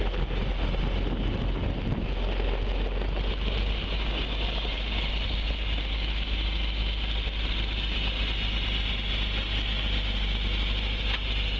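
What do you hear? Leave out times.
John Deere 4520's six-cylinder turbo diesel engine idling steadily.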